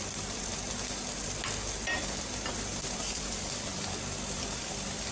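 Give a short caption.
Seafood marinara sauce sizzling steadily in a nonstick frying pan.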